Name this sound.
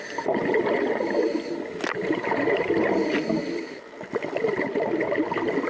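scuba bubbles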